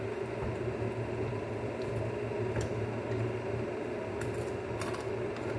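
Steady hum of a running appliance with a low drone, and a few short sharp clicks about three, four and a half and five seconds in, from eating fried bird by hand.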